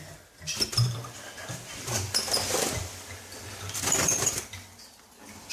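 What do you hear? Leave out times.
Caged European goldfinches flapping about, their wing flutter coming in several short bursts.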